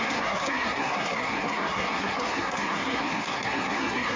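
Lionel LionChief+ 2.0 O-gauge Southern Berkshire model steam locomotive and passenger cars running along the track: a steady rolling rumble with scattered light clicks.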